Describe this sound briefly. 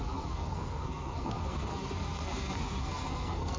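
Steady road noise inside a car's cabin while driving on a wet, slushy street: a low rumble of tyres and engine, with a few faint clicks.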